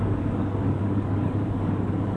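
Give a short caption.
Steady engine drone and road noise inside a moving 1998 Honda Civic hatchback's cabin, with no change in pace.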